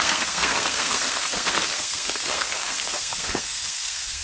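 Whole wild hog sizzling steadily on the grill grate, with many small crackles and pops and a sharper pop about three and a half seconds in.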